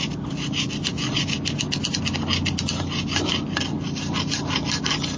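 A steel brake caliper file scraping back and forth in the pad slots of a Land Rover LR4/LR3 front caliper bracket, in quick, short strokes that are loudest about two to three seconds in. The filing clears rust and grime from the slots so the new pads seat flat.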